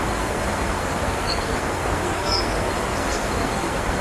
A small chinees windchime I recorded at a summer night